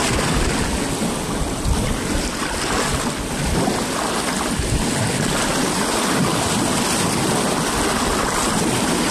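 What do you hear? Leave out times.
Small lake waves lapping and breaking over a rocky shoreline.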